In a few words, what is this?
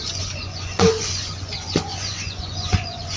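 hoe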